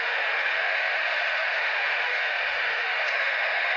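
Steady whirring hiss of a radio-controlled Wedico Cat 966G model wheel loader's electric drive and hydraulic pump running, with a thin high whine and a few faint light ticks midway.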